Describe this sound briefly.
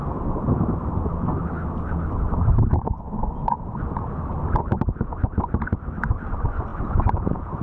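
Wind buffeting a camera microphone on a moving sportfishing boat, over the low hum of the boat's engines and rushing water, with indistinct crew voices now and then.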